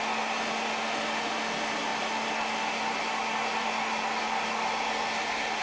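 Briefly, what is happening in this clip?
Handheld hair dryer running steadily, a constant rush of air with a low steady hum, blowing on wet brush-on paint to dry it.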